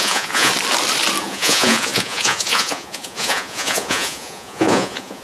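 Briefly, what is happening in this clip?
Bubble wrap crinkling and rustling as it is handled, dense with sharp little crackles.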